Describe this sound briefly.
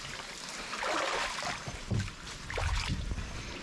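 Shallow river water splashing and sloshing around a person wading and working a net, in a few separate swishes, with a few sharp knocks in between.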